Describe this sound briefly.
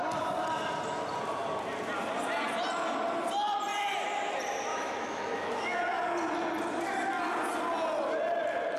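Futsal play echoing in a sports hall: the ball being kicked and bouncing on the wooden court amid players' and spectators' shouts.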